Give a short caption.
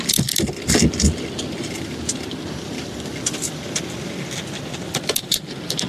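Steady city traffic noise heard from a moving bicycle.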